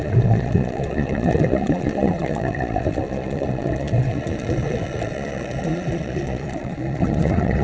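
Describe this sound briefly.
Underwater sound of scuba diving: a diver breathing through a regulator.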